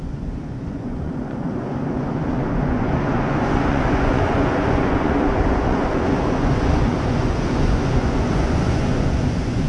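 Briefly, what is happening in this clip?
Rough surf breaking on a stony shore, swelling and easing in three long surges, with wind buffeting the microphone.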